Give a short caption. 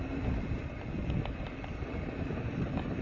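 Mountain bike rolling down a dirt singletrack: tyres rumbling over the trail, with wind buffeting the microphone and a few sharp clicks and rattles from the bike.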